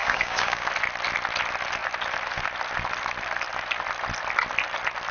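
Audience applauding: many hands clapping steadily at the end of a squash rally.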